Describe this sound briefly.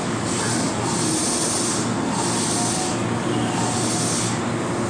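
Keihan 7200-series electric train standing at the platform, its onboard equipment humming steadily.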